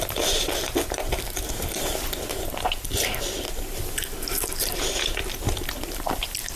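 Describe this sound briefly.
Close-miked eating sounds: chewing and mouth clicks as chocolate-cream cake is eaten off a knife.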